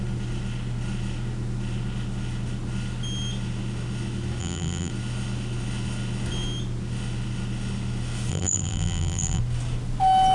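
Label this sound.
elevator buzzer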